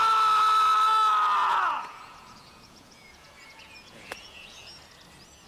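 A voice holding one long, high cry for about two seconds; it rises at the start and falls away at the end. Then there is quiet outdoor background, with a single sharp click about four seconds in.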